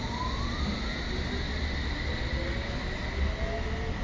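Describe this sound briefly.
London Underground District Line S7 Stock train pulling out of the station, its traction motors whining in several rising tones as it gathers speed over a steady rumble.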